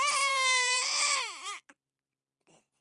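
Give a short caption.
A baby crying hard.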